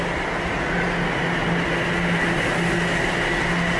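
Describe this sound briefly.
TTC subway train pulling into the station, a steady rumble of motors and wheels as it slows.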